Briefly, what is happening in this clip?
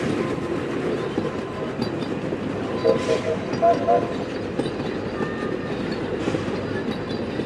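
South African NGG16 Garratt steam locomotive No. 129 working up a grade, its exhaust beats slowly growing louder as it approaches.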